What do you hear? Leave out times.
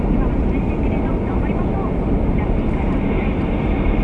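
Steady low rumble of road and engine noise inside a moving car's cabin.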